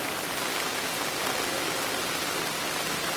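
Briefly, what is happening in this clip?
Steady rain falling on forest foliage, an even hiss with no pauses.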